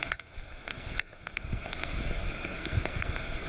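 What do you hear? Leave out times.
Steady rain hissing on the forest, with frequent irregular sharp taps of raindrops striking the GoPro camera's housing.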